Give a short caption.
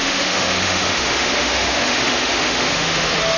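Water splashing down a small cascade over mossy boulders.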